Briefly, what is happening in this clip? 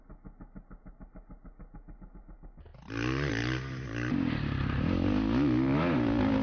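Dirt bike engine revving as it rides on sand.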